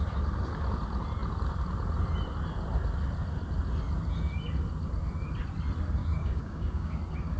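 Wind buffeting the microphone as a steady low rumble, with a few faint, short bird chirps near the middle.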